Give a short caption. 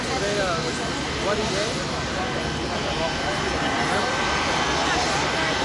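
Turbofan engines of an Air Force C-20 (Gulfstream III) business jet running as it taxis: a steady rush of jet noise with a high thin whine that comes and goes in strength. Faint voices sound now and then.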